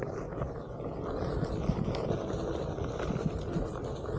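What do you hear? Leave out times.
Onewheel electric board being ridden: a steady low rumble of its tyre rolling over the ground, with scattered small clicks and knocks.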